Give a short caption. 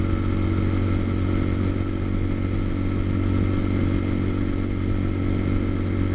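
TaoTao TBR7's 250 cc single-cylinder four-stroke engine running steadily at cruising speed on the road, its pitch holding constant.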